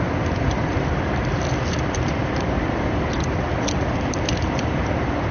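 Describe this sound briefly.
Stonewashed tanto butterfly knife with drilled metal handles being handled, its handles swinging open and shut around the blade: scattered light metallic clicks and clinks in small groups.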